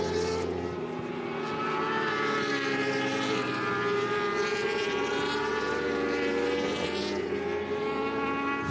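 Racing superbike engines running at high revs as the bikes ride past, their pitch slowly rising and falling with the throttle.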